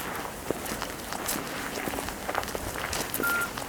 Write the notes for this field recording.
walk at the Cemetery on the 2nd of November. Several people talking and walking on the gravel